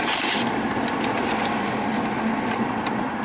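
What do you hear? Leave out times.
Paper food bag crinkling and rustling as it is opened and a piece of fried chicken is pulled out.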